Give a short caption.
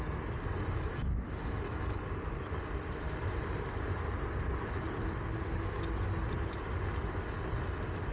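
Onewheel Pint on a Craft & Ride Burris wheel rolling steadily over pavement: even tyre and road noise with a deep rumble, a faint steady hum under it, and a few brief ticks.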